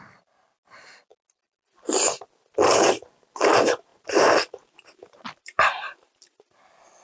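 Kalguksu noodles slurped in four loud slurps a little under halfway through, with soft chewing and mouth clicks around them.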